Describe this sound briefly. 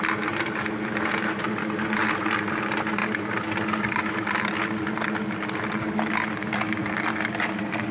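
Laser-cut wooden marble machines running: steel ball bearings rolling and clicking over wooden tracks and lift steps in a constant irregular clatter, over a steady hum from the drive mechanism.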